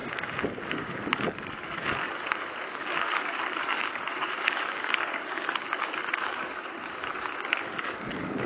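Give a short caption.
Mountain bike riding over a gravel road: steady tyre noise on the gravel with many small clicks and rattles, and wind buffeting the microphone.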